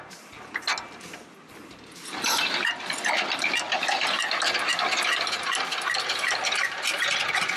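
Single-cylinder diesel engine of a walking tractor being hand-cranked, with a few knocks from the crank, then catching about two seconds in and running with a fast, steady clatter.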